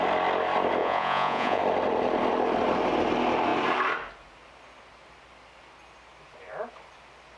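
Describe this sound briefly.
Electric power saw cutting wood in two runs.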